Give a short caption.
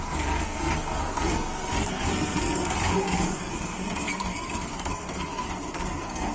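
Massey Ferguson 9000 diesel tractor engine running steadily with a fast, even beat while it pulls a spring-tine cultivator.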